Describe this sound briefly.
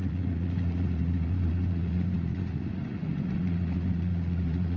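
Kubota M6040SU tractor's four-cylinder diesel engine running steadily under load, pulling a loaded trailer through mud.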